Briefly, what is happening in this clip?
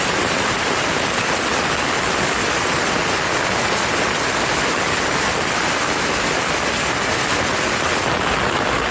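Heavy rain pouring onto a paved street.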